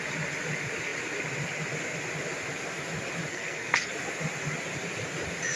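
Stream water rushing steadily over rocks, with a single sharp click about three and a half seconds in.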